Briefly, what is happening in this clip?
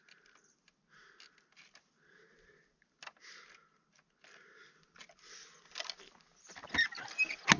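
Light scattered clicks and soft rustling of hands and gear handling a wooden trail sign.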